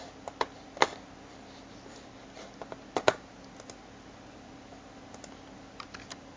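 A few sharp clicks of computer keys and mouse buttons: two about half a second in, a close pair about three seconds in, and a quick run of lighter clicks near the end, over a steady hiss.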